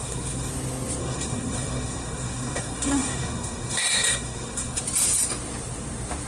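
Dishes and utensils clinking: two short clatters of metal or glass about halfway through, over a low steady hum.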